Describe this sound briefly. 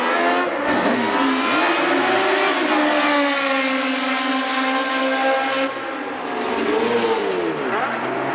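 Classic Formula 1 car's Ford Cosworth DFV V8 at racing speed, revving hard with its pitch climbing through the gears.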